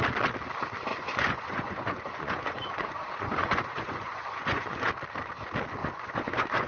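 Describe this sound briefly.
Express passenger train running, heard from on board: a steady rush of wheels on rails with frequent, irregular clattering and rattling.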